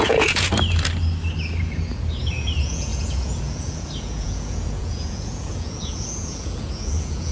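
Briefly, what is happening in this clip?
Small birds chirping repeatedly in short, high calls over a low, steady background rumble.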